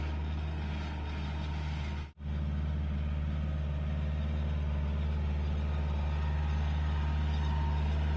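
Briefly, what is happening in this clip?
A large engine running steadily at low, even speed, with a deep hum.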